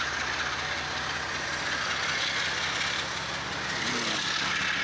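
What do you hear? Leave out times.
Canadian Pacific diesel-electric freight locomotive's engine running with a steady low hum as the unit passes, over a broad steady rushing noise.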